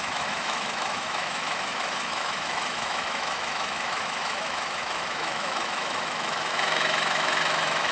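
1957 Kö 0451 diesel locomotive's engine running steadily, briefly louder about six and a half seconds in.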